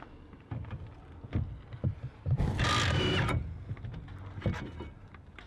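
Cordless Ingersoll Rand impact wrench hammering for about a second as it breaks loose a stuck brake caliper bracket bolt, with a few short knocks before and after.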